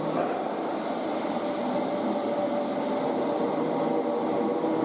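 Merseyrail Class 508 electric multiple unit pulling out of an underground station, its motors giving a steady whine over the rumble of the wheels, echoing in the tiled station and tunnel.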